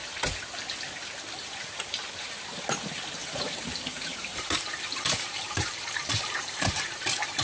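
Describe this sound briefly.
Scattered sharp clicks and light knocks at irregular intervals, over a quiet background.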